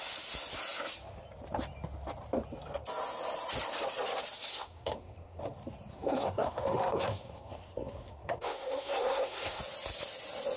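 Compressed-air blow gun on an air hose blowing debris out of a push mower, in three steady hissing blasts that start and stop sharply, the last one running past the end. A few knocks and rattles come between the second and third blasts.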